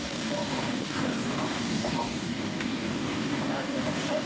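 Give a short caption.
Ground wet masala paste poured into hot mustard oil in a large aluminium pot, sizzling steadily as it hits the oil.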